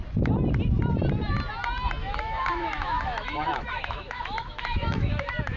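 Overlapping shouts and calls from several voices across an open field, with many sharp clicks and low rumbling gusts of wind on the microphone near the start and again around five seconds in.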